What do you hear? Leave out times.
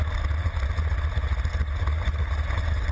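Wind blasting the microphone of a handlebar-mounted camera on a road bike descending at high speed: a loud, steady low rumble.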